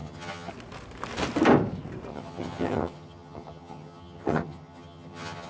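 Cardboard box and packaging being opened and handled: about half a dozen separate scrapes and rustles, the loudest at the start and about one and a half seconds in.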